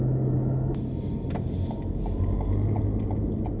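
Car cabin noise while driving: steady engine and road rumble, with the turn-signal indicator clicking about three times a second from about one and a half seconds in, ahead of a left turn.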